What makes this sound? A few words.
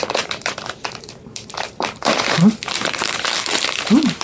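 plastic wrapper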